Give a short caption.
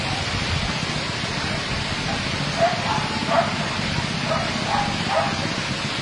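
A dog yelping in short, high barks again and again at uneven intervals, over a steady hiss.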